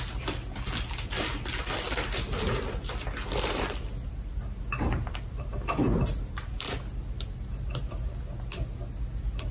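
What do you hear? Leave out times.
A chopstick working bonsai soil into a ceramic pot around a root ball.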